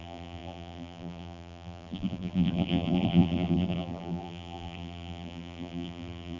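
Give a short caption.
Scuba diver's regulator breathing underwater.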